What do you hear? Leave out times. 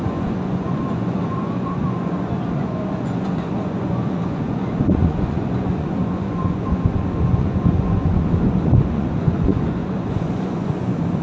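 Electric commuter train pulling out of a station and running past.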